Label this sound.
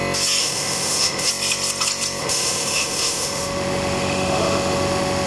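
hammer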